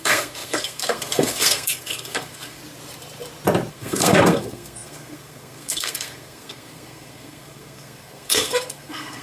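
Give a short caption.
Wires and hand tools being handled on a countertop.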